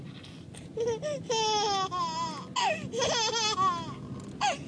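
Baby babbling in several short bursts of high, wavering squeals, over the steady low rumble of a car cabin.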